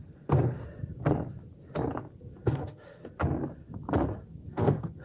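Hiker's footsteps thudding on stair steps while climbing at a steady pace, about three steps every two seconds.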